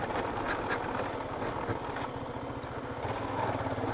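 Yamaha FZ motorcycle engine running steadily at low revs, with a few short clicks over it.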